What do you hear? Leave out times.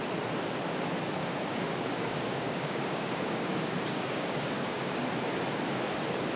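Water running steadily through a stone-lined mine culvert, a constant even rushing with no breaks.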